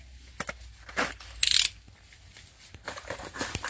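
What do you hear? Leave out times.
Small cardboard box being handled and opened by hand: scattered rustles and sharp clicks of the flaps and tape.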